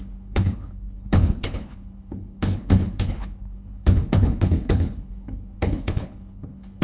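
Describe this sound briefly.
Heavy rust being scraped off an old iron hatchet head with a flat steel blade: a run of quick, sharp, uneven scrapes.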